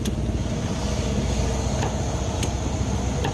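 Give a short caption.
Meat cleaver chopping through roast duck on a thick wooden chopping block.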